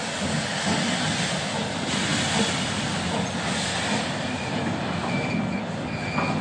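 Steam locomotive on the move, with a steady rush and hiss of steam and running noise, a little louder in the first half, and a faint thin high tone, perhaps wheel squeal, around five seconds in.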